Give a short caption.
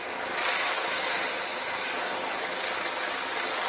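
Police helicopter flying overhead: a steady drone of its engine and rotor, swelling slightly now and then.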